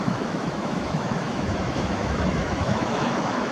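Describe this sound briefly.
Class 170 Turbostar diesel multiple unit approaching slowly, its engines and wheels making a steady rushing rumble mixed with wind on the microphone.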